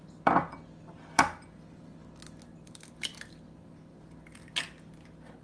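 Two sharp knocks about a second apart, then a few light clicks: an egg cracked against a small ceramic bowl and dishes handled on a countertop.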